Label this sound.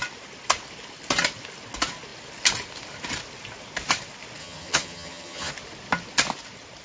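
wood chopping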